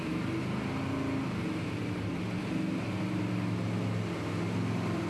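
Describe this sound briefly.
632 cubic-inch big-block Chevy stroker V8 running on an engine dyno during a power pull.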